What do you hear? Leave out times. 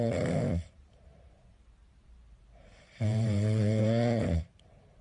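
A dozing cat snoring.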